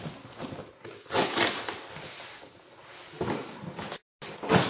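Toy packaging being handled and pulled at: several bursts of rustling and crinkling of cardboard and plastic as the ties and tape holding the figure are worked loose, with a brief cut-out just after four seconds.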